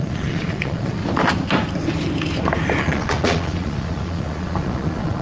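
A few faint clicks and knocks of metal parts being handled at the motorcycle's front sprocket and chain, the sharpest about one and a half seconds in, over a low steady hum.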